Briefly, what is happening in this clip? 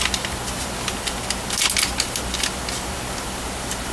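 Irregular light clicks and rustles of a paper journal being handled while a needle and thread are worked through its binding holes, with a few small clusters of clicks.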